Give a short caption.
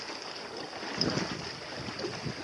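Wind buffeting the microphone and water rushing past a small moving boat, uneven and gusty, with a steady high hiss underneath.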